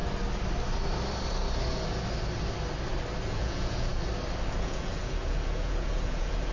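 Cummins ISL9 diesel engine and drivetrain of a 2010 New Flyer D40LF city bus running under way, heard from inside the passenger cabin: a steady low rumble with a faint whine that wavers in pitch. There is a brief sharp click near the end.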